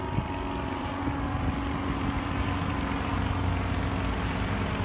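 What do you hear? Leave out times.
A steady engine drone with a low hum.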